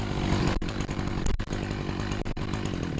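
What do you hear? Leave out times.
Two-stroke chainsaw cutting through a poplar trunk at full throttle, its pitch dipping again and again as the chain bites into the wood.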